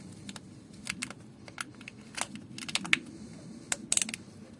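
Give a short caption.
Scattered clicks and taps of hands working hose connectors and clips around a diesel tandem pump.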